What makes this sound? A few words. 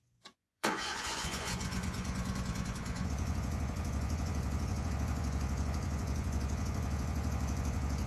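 sawmill engine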